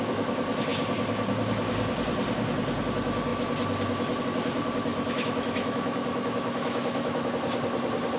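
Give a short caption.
Pressure washer running with a steady motor hum while its jet sprays water.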